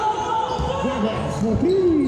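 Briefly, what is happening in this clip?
A basketball bouncing on a hardwood gym floor during a game, with a few low thuds. Players shout to each other over it.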